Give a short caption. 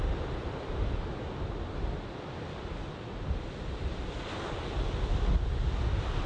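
Ocean surf breaking and washing ashore, a steady rush that swells louder now and then, with offshore wind buffeting the microphone as a low rumble.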